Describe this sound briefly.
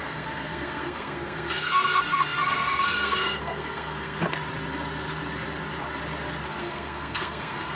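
Large vertical bandsaw running and ripping a rough-sawn board lengthwise.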